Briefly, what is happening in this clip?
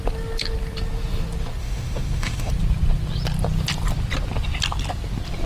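Close-up mouth sounds of biting and chewing grilled apple snail meat pulled off a skewer: scattered sharp clicks and smacks.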